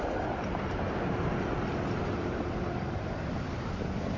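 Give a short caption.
Polski Fiat 126p, with its small air-cooled two-cylinder engine, driving on a snowy street.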